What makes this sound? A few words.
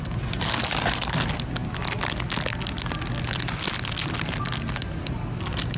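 plastic wrapper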